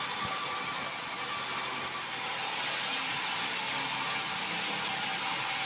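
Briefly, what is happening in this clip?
Sawmill band saw running continuously, its blade cutting red meranti timber into thick boards. The noise is steady.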